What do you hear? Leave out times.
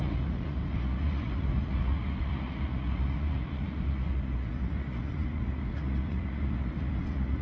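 Shinkansen 500 series high-speed train running at speed, heard inside the passenger cabin: a steady low rumble with a faint high whine over it.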